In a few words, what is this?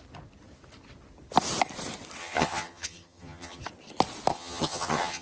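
firewood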